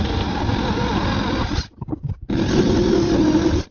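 Corded electric drill boring pilot holes into a softwood batten: two runs, the first about two seconds and the second about a second and a half, with a short pause between.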